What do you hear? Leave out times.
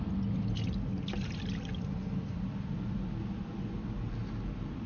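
Water poured from a cup onto a lapidary cabbing machine's splash pan and running off down its drain hose, with scattered splashes and light knocks, over a steady low rumble.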